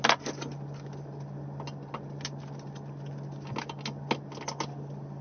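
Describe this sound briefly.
Hand tools clinking, tapping and scraping on a steel fuel tank's sending-unit flange as the old fuel pump and sender are worked loose, with many sharp metallic clicks.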